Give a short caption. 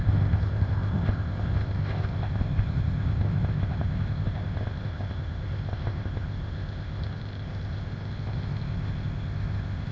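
Cruiser motorcycle engine running under way, heard from the rider's seat: a steady low drone that steps up and grows louder for stretches a few times as the throttle changes.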